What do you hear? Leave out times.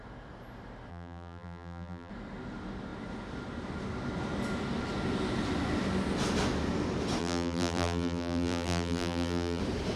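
Underground train running, with rattling wheels and high steady squeals.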